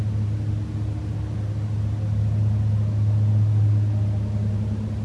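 Domestic cat purring steadily while being stroked, a low continuous rumble that dips slightly about half a second in and again near the end.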